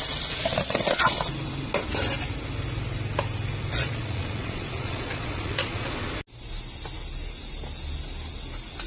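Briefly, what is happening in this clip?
Chopped tomatoes frying in hot oil in a metal pan, sizzling steadily, while a metal spoon stirs them with repeated clicks and scrapes against the pan.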